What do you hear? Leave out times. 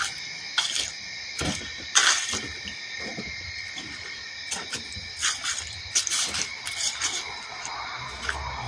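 Night insect chorus, crickets singing in a steady high continuous trill.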